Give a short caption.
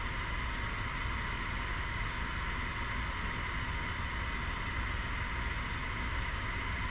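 Steady helicopter cabin noise in flight: the drone of the rotor and engine with a hiss and a thin, steady whine on top.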